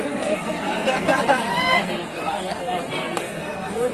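Crowd of spectators chattering, many voices talking and calling out over one another at a steady level.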